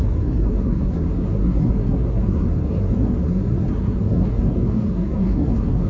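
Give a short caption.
Airbus A320 cabin noise: a steady hum with a faint high whine while the aircraft is pushed back.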